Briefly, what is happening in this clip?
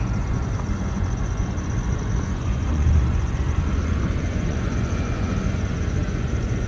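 Wheel loader's diesel engine running as it digs into a mulch pile.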